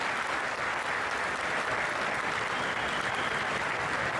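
A large crowd applauding steadily, a dense, sustained clapping.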